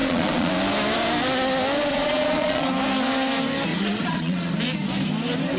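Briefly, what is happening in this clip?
Several autocross race cars running hard on a dirt track, their engines overlapping and repeatedly revving up and dropping in pitch.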